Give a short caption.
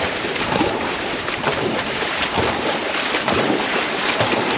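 Dragon boat crew paddling hard: many paddle blades repeatedly striking and splashing through the water, over a constant rush of water along the hull and wind on the microphone.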